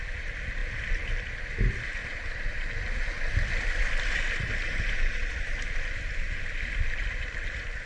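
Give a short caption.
River rapids rushing and splashing right at the waterline, a steady loud wash of water with a few low thuds as waves slap against the camera.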